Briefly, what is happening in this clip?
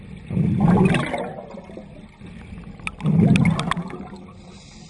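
A scuba diver's exhaled bubbles rushing out of the regulator, heard underwater.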